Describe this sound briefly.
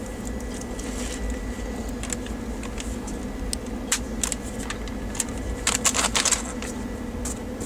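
Steady running rumble of a passenger train heard from inside the coach, with a faint steady high whine.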